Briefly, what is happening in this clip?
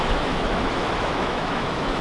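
Storm surf breaking and churning over a flooded shoreline, a steady roar driven by tropical-storm winds, with wind blowing on the microphone.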